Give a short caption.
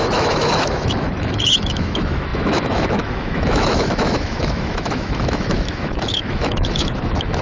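Wind rushing over the microphone of a bicycle-mounted camera on a fast downhill descent.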